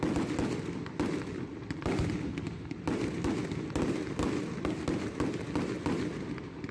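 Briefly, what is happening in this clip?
Aerial fireworks going off in rapid succession: a near-continuous barrage of bangs and crackles.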